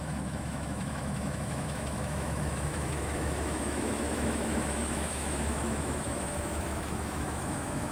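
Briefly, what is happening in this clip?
Maxxi Bimo 102L rice combine harvester running.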